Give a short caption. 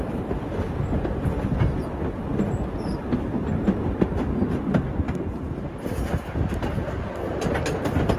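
Steam-hauled heritage passenger train's carriages running on the rails, heard from a carriage window: a steady rumble of wheels on track, with a run of sharp rail clicks.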